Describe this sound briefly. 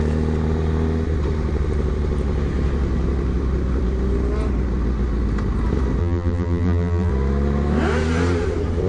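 Suzuki GSX-R 1000 inline-four motorcycle engine running under way.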